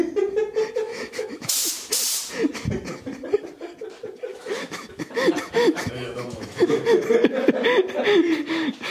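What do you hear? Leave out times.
Men laughing.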